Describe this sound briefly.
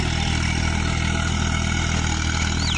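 Eicher 380 tractor's diesel engine running steadily under load as it pulls a rotavator through deep mud. It grows steadily louder as the tractor comes closer.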